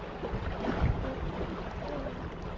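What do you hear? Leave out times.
Small waves lapping and splashing against shoreline rocks.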